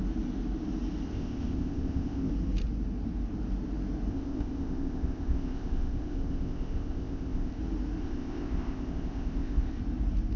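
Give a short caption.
Steady low rumble of a car driving at moderate speed, engine and tyre noise heard from inside the cabin.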